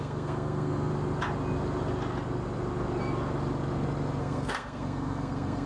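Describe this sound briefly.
Heavy diesel truck engine idling, a steady low hum with an even, unchanging pitch.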